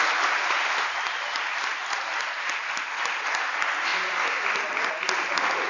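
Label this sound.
applause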